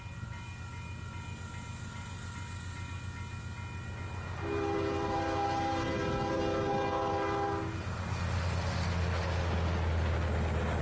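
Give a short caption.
Locomotive air horn of an approaching diesel freight train blowing its grade-crossing signal: a short blast.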